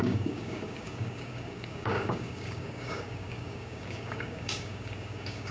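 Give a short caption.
Close-up eating sounds from chicken feet adobo eaten by hand: irregular wet mouth smacks and clicks from chewing and sucking the feet.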